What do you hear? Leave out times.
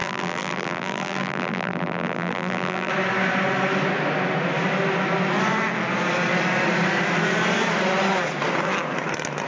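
Citroën C4 WRC rally car's turbocharged 2.0-litre four-cylinder engine revving hard, its pitch repeatedly climbing and dropping through gear changes as it drives the track.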